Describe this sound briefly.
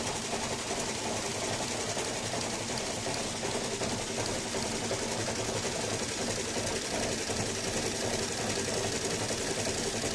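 Multi-needle computerised embroidery machine stitching gold thread into fabric: a steady, rapid, even chatter of needle strokes.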